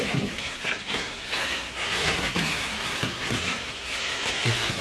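Plastic bag and bubble wrap crinkling and rustling as a wrapped item is handled, with an occasional soft knock.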